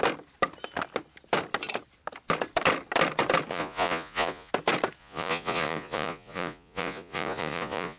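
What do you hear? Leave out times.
Cleavers chopping chicken feet and a root on thick round wooden chopping boards: a fast, irregular run of sharp chops, more than one cleaver going at once.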